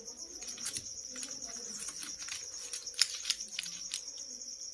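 Steady, pulsing high chirring of crickets in the background. A few sharp clicks and crinkles come from handling a cupcake's paper liner and a knife, the loudest about three seconds in.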